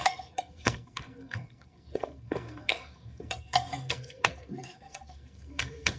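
Hands kneading soft, sticky pan de mujer dough in a plastic bowl: irregular wet slaps and smacks, a few a second, as the dough is worked and pulled off the hands and bowl.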